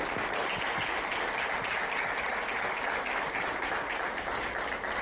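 Audience applause: many hands clapping at once in an even patter that slowly dies away near the end.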